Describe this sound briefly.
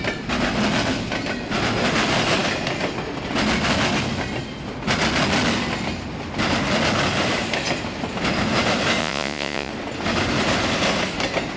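Double-stack intermodal freight train's container well cars rolling past close by.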